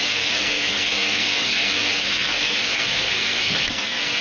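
Steady hiss of a professional kitchen's background noise, with a faint low hum under it and one short click near the end.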